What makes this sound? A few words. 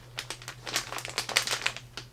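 plastic packaging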